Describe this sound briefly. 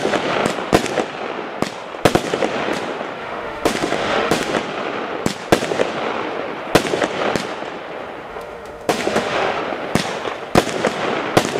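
Hallmark Darkside 79-shot firework barrage firing continuously.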